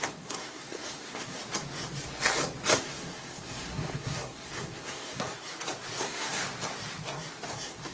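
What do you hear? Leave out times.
Grooming brush raked again and again through a dog's matted curly coat, a series of short scratchy strokes.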